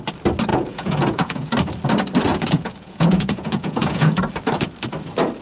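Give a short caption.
Hail and rain pelting down in a severe thunderstorm: a dense, irregular clatter of hailstone strikes over the hiss of rain.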